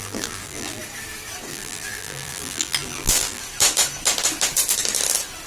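A motorcycle clutch outer housing with its driven gear clanking and rattling as it is worked on the transmission shaft: one sharp metallic clank about halfway through, then a quick run of rattling clicks lasting about a second.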